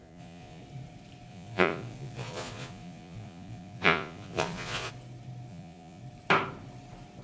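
A saucepan of water on the stove being knocked by frozen tangyuan dropped in by hand and by a wire skimmer stirring through the water: a handful of sharp clinks a second or two apart. A faint steady hum runs underneath.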